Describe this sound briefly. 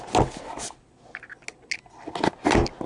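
Utility knife slitting the plastic shrink wrap on a cardboard trading-card box, with the wrap rustling and a handful of sharp taps and knocks as the box is handled.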